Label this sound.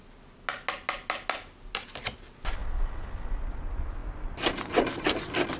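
hammer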